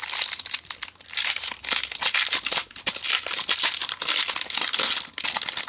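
Foil Match Attax trading-card packet torn open and crinkled in the hands, a dense run of crackling that dies away near the end.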